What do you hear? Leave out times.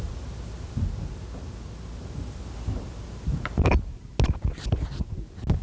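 A low rumble of microphone noise.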